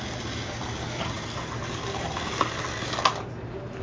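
Toy slot cars running on a plastic track: their small electric motors and gears whir steadily, with a few sharp clicks and knocks. The whir cuts off about three seconds in, just after the loudest knock.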